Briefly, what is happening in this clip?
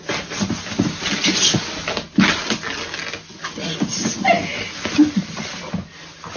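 Thin plastic bag rustling and crinkling as it is handled and pulled off a bottle steriliser, with several sharp crackles scattered through it.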